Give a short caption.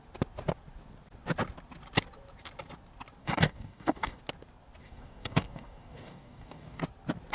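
Irregular clicks and knocks from a subwoofer amplifier plate and its parts being handled, turned over and set down on a workbench during reassembly.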